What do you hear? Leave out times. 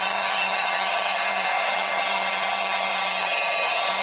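Handheld blower switched on and running steadily.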